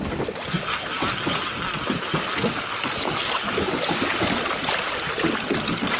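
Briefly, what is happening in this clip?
Wind on the microphone and water slapping against a small boat's hull.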